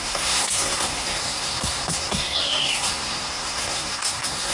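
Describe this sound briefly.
Steady, high-pitched insect drone in the forest.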